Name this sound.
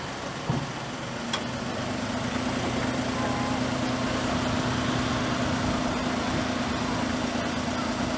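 vehicle engine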